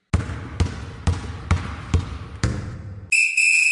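A basketball dribbled six times at about two bounces a second, then a single high ringing tone that fades slowly.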